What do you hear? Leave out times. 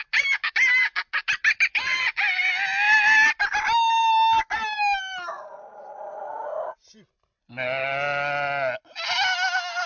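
A man's vocal imitation of a chicken.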